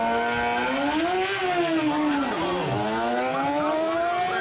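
Two sport motorcycles launching from a drag-strip start line. The engine note is held steady for about a second, then climbs, falls back about one and a half seconds in, and climbs again as the bikes accelerate away.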